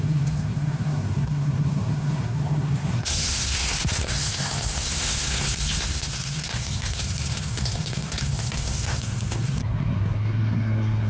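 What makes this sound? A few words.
frying pan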